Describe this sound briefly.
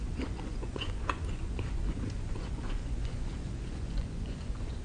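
A person biting into and chewing a slice of thin-crust pizza.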